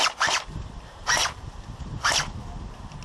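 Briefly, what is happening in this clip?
Airsoft rifle firing single shots, about ten sharp cracks at irregular intervals.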